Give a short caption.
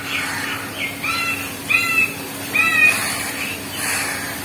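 Crows cawing repeatedly.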